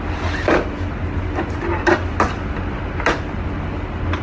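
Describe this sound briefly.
A few sharp clicks and knocks from parts of a computer cart being handled and fitted by hand.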